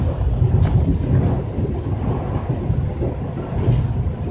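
Rubber-tyred monorail train running along its concrete guideway, heard from inside the front car: a steady low rumble as it picks up speed, with a sharp click about half a second in and another near the end.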